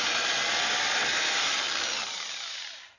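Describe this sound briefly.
Handheld power tool cutting a screw slot into a wooden countertop.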